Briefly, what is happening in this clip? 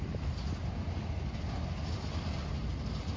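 Freight train wagons rolling past on the rails, a steady, loud running noise of steel wheels on track.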